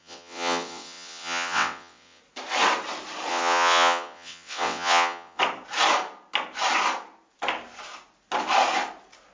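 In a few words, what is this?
plastering float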